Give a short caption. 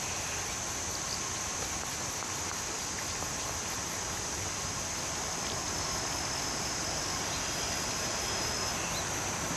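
Field insects chirring: a steady high, thin trill.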